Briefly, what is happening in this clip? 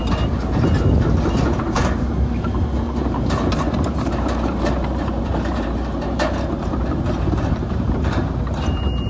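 Heavy diesel earthmoving machines at work, a bulldozer and dump trucks.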